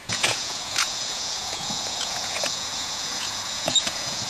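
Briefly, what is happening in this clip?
Stunt scooter wheels and decks clacking on skatepark concrete in scattered sharp knocks.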